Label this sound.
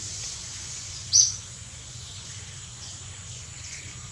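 bird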